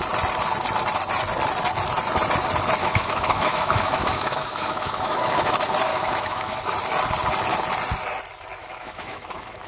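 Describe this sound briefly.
Plastic toy dump truck loaded with soil being pushed along dirt ground: its plastic wheels and body roll with a steady grinding rattle and a few small knocks.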